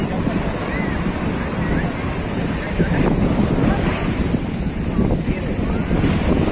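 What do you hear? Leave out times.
Sea waves breaking and washing up a sandy beach, with wind buffeting the microphone.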